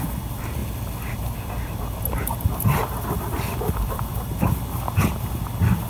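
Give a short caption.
Dogs scuffling and pulling on a tug rope in dry grass: irregular soft thumps and rustling of paws and bodies.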